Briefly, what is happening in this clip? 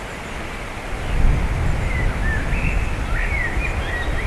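Outdoor treetop ambience with scattered short, high bird chirps.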